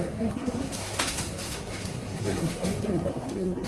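Low murmur of voices in a room, broken by several sharp clicks: two about a second in and one near the end.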